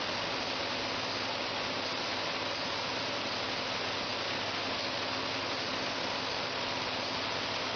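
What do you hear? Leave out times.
ECH Will paper sheeter running: a loud, steady machine noise, a dense hiss with a faint low hum held under it and no change throughout.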